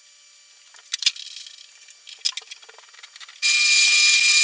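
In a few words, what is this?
drill press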